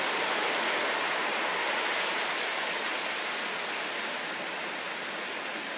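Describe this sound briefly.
Heavy typhoon surf breaking on a rocky shore.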